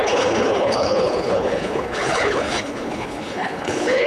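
Handball bouncing and hitting the floor in a sports hall, a few scattered knocks ringing in the big room, with voices of players and spectators calling out.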